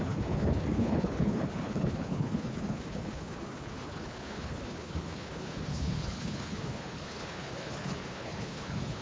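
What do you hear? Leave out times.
Thunderstorm: steady rain with rolling thunder.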